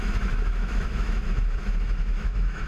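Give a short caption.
Heavy wind noise buffeting the microphone of a camera on a Kawasaki Versys 650 ridden at speed, with the bike's parallel-twin engine faintly heard underneath, its pitch rising and falling a few times.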